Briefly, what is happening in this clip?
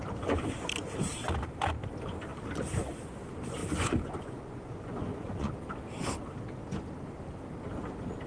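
Sea water lapping and slapping against the hull of a small moored fishing boat, with irregular knocks and splashes.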